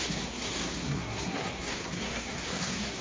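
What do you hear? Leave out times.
Clear plastic bag and packing paper crinkling and rustling as hands dig into a boot box to pull out a boot.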